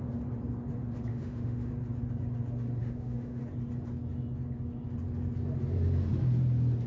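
A steady low mechanical hum that swells louder about six seconds in, with a few faint clicks.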